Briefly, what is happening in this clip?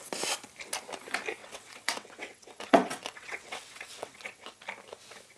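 A few light clicks and scrapes of a spoon in the pan of soy sauce egg rice.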